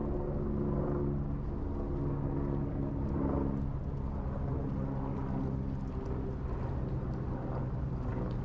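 An engine running close by with a steady low hum; its pitch shifts slightly about two and a half seconds in, and it eases off a little in the second half.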